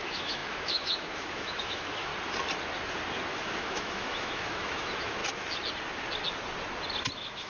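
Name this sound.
bamboo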